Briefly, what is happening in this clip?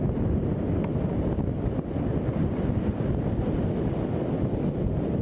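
Loud, steady wind buffeting on an action camera's microphone while moving at speed, a low, even roar with no clear engine note.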